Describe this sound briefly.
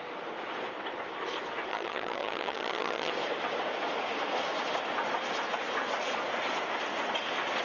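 LNER K1 2-6-0 steam locomotive and its coaches running past: a steady train noise.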